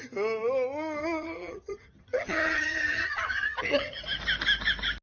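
People laughing: a wavering laugh, a short break about two seconds in, then more laughter ending in quick giggles.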